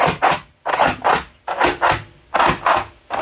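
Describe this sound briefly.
3D-printed plastic mechanical seven-segment counters clacking as their push buttons are pressed and the segments shift to the next digit. There are five quick double clacks, evenly spaced.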